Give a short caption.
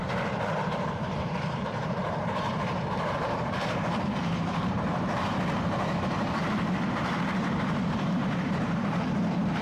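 Two steam locomotives double-heading a train and working hard: loud, steady exhaust from both engines as the train runs past.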